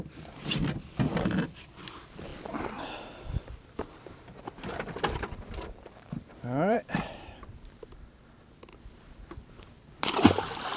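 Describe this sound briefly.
Irregular knocks and clunks of gear being handled in an aluminum jon boat, with water sloshing against the hull.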